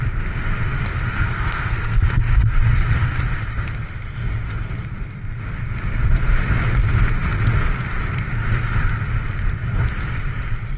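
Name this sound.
skiing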